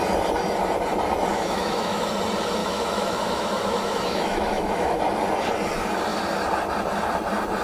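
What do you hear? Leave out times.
Handheld gas torch burning with a steady hiss as its blue flame plays on a brass-cased padlock, melting the lock's body.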